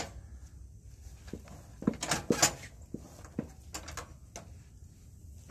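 Scattered clicks, knocks and clunks from the parts of a Troy-Bilt riding lawn mower being handled, with the sharpest knocks bunched together about halfway through.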